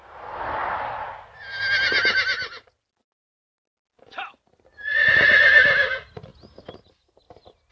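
Horse whinnying twice: a wavering neigh about one and a half seconds in and a louder one about four and a half seconds in. Irregular hoofbeats follow near the end.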